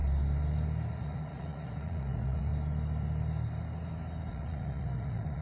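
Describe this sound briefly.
Audi A6 C4's 2.6-litre ABC V6 petrol engine idling steadily, heard from inside the cabin.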